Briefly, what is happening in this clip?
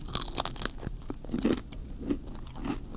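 Close-miked crunching and chewing: irregular crisp bites and crackles, as of crunchy food being eaten into a sensitive microphone, with a faint steady low hum underneath.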